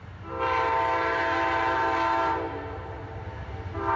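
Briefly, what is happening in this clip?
An approaching Amtrak passenger train, led by P42DC locomotives, sounds its multi-chime horn in a series of long and short blasts, eight in all, with the rumble of its wheels on the rails beneath them.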